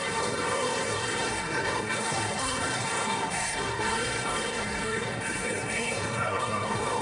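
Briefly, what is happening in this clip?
Bus 'telolet' horn, a multi-tone electric horn playing a tune of quickly changing notes, several tones sounding together without a break.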